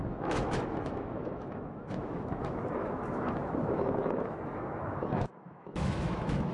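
Explosions from an air bombardment of a city: a continuous heavy rumble of blasts, with many sharp cracks on top. The sound drops out briefly about five and a half seconds in, then the rumbling resumes.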